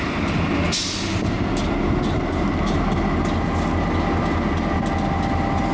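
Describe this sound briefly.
Canadian Pacific diesel locomotive engines starting up.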